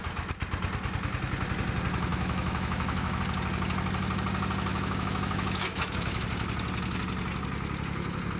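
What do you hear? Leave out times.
Engine of a homemade mini-tractor built from a Zubr 10 walk-behind tractor, running with an even, rapid pulse.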